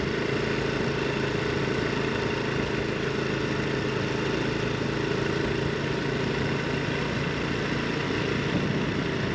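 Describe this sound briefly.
Honda Super Cub 110 Pro's small air-cooled single-cylinder four-stroke engine running at a steady, even pace, under a steady rushing noise.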